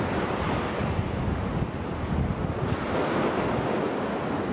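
Ocean surf washing against a rocky shore, with wind buffeting the camcorder microphone.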